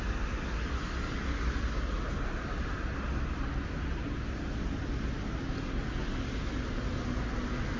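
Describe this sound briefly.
Night-time city street ambience.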